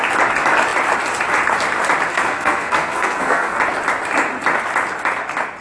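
Audience applauding with dense clapping that thins out and fades away near the end.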